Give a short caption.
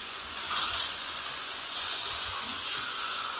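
HO-scale slot cars and a model train running on the layout: a faint, steady whirring of small electric motors and wheels on plastic and metal track.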